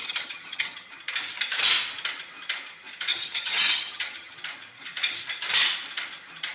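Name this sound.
stationary engine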